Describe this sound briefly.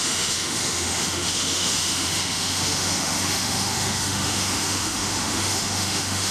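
Helicopter running on the ground before takeoff: a steady, high turbine whine over a low hum.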